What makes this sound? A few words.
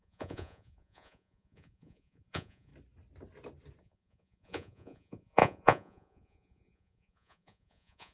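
cordless drill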